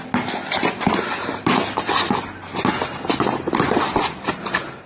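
Basketball being dribbled hard on an outdoor concrete court: a string of sharp bounces, about two a second, uneven in spacing as the player drives.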